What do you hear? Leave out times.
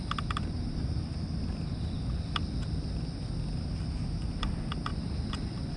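Domestic cat purring as it is stroked: a continuous low rumble. Under it runs a steady high-pitched drone, with short sharp clicks now and then.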